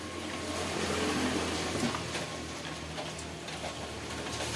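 Steady hiss of rain, with faint knocks and rustles of plastic-wrapped instant-noodle cups being stacked on a shop shelf.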